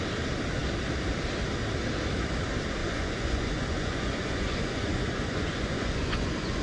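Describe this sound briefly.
Steady outdoor rushing noise with no distinct events, holding an even level throughout.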